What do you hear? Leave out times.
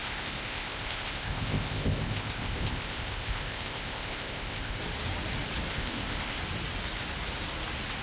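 Steady heavy rain falling.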